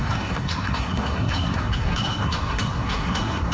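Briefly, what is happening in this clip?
Light, irregular clicks and taps over a low rumble of wind on the microphone.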